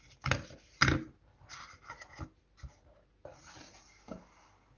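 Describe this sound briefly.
Cardboard packaging being handled by hand: the box and its paper-pulp insert scraping and rustling, with scattered small taps and clicks as the plastic AirPods charging case is taken out and set down on the table. The sounds come irregularly, in short clusters.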